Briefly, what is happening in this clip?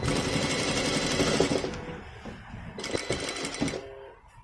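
Sewing machine stitching a skirt hem in stops and starts.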